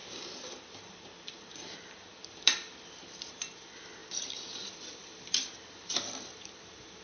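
A perforated metal spoon stirring soaked rice into watery chicken gravy in an aluminium pressure cooker. It knocks and scrapes against the pot several times with sharp clinks.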